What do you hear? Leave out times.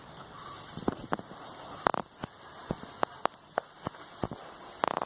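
Dry leaf litter crackling and rustling as it is trodden and disturbed.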